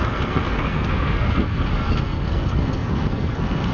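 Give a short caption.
Wind buffeting the microphone: a loud, steady low rumble with no pauses.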